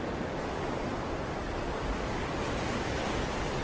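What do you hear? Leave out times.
Sea waves breaking and foaming against a rocky shore.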